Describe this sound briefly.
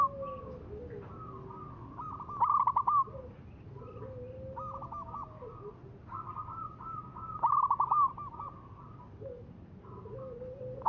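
Zebra doves (perkutut) cooing.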